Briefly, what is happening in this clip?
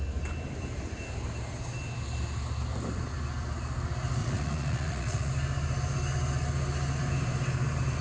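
Metra commuter train with bilevel gallery cars running past a grade crossing.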